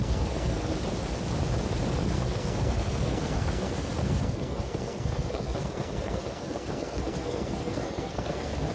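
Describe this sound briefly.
Heavy rain pouring steadily on a wet city road.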